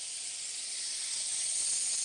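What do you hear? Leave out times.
Lawn sprinkler heads hissing as compressed air blows the remaining water out of the underground lines as a misty spray.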